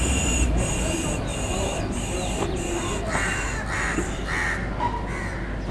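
Crows cawing, a few short harsh caws in the middle, over a high-pitched call that pulses about twice a second through the first few seconds.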